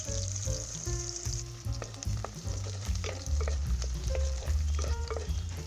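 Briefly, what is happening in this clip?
Shallots, garlic, dried red chillies and curry leaves sizzling in hot oil in an earthen pot, stirred with a spatula.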